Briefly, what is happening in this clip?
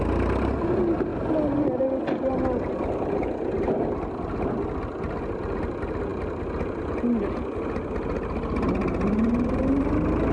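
Farm tractor's diesel engine running as the tractor is driven along a dirt track, its note rising and falling several times with the throttle.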